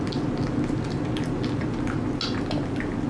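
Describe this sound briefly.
A cat eating a banana: scattered soft, wet smacking and chewing clicks.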